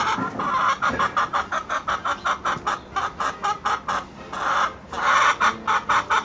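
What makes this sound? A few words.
chicken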